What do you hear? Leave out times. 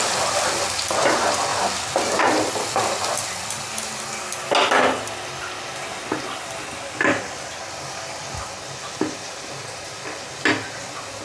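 Onion paste frying in hot oil in a nonstick kadhai.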